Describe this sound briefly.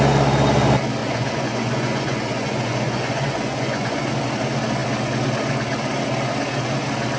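Milling machine spindle starting up and running steadily.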